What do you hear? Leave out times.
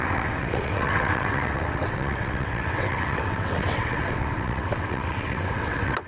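Chevrolet Silverado 1500 pickup engine idling steadily, heard from inside the cab.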